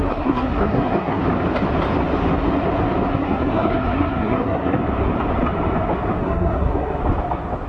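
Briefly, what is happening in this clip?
BR Standard Class 4MT 2-6-0 steam locomotive hauling a passenger train past, working uphill under steam, with the coaches' wheels clattering over the rail joints.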